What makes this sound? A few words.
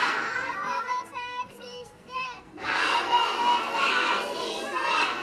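children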